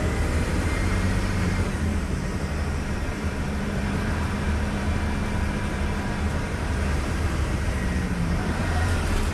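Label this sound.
bus engine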